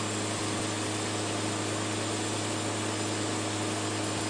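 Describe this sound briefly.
Wood-Mizer portable band sawmill running steadily, its engine and band blade sawing a red cedar log.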